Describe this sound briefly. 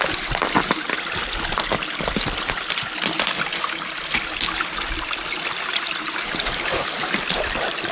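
A small shallow stream running over rocks, a steady watery hiss.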